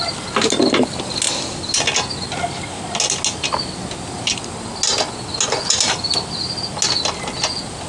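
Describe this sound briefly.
Socket-wrench ratchet clicking as a bolt on a lawn mower's recoil starter housing is tightened.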